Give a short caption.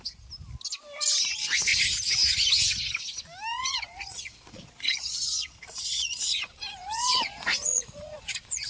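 Monkeys giving short high calls that rise and fall in pitch, repeated many times, with bursts of noise in between.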